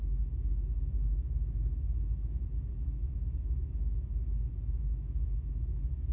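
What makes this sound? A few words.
car interior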